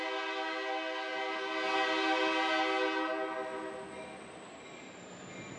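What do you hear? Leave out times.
EMD SD40-2 diesel locomotive sounding its multi-note air horn in three long blasts as it approaches a road crossing.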